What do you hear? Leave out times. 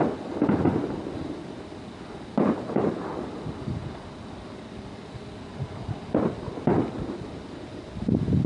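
Distant aerial fireworks shells bursting: sharp bangs come in irregular clusters of two to several, with short lulls between volleys.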